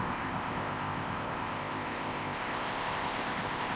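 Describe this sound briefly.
Steady outdoor background noise.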